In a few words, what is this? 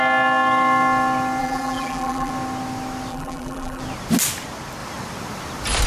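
bell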